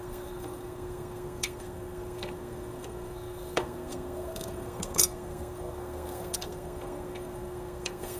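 Metal clicks and clinks of a wrench and pliers on the starter-generator mounting of a garden tractor, as its slipping belt is being tightened. The loudest knocks come about three and a half and four and a half seconds in, over a steady low hum.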